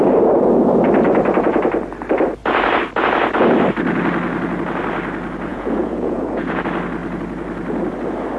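Battle sound of rapid bursts of automatic machine-gun fire, with a sharper, louder stretch about two to three seconds in.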